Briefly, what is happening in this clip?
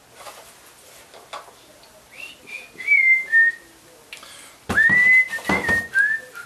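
A person whistling a tune to himself in short phrases, the notes sliding up and falling away, with pauses between. Scattered light clicks and knocks from handling parts, with one duller knock late on.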